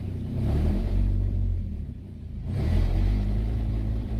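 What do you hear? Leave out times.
A 2009 Toyota Camry's 3.5-litre V6 is revved up and let fall back several times.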